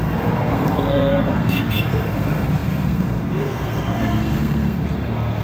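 Steady outdoor traffic rumble with faint background voices. A brief double beep, like a vehicle horn's toot, sounds about one and a half seconds in.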